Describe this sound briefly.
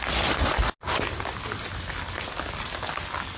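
Light rain.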